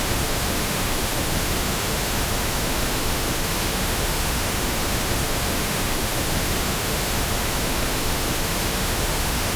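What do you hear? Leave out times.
Steady roar of water pouring over Niagara's Horseshoe Falls, heard from the brink.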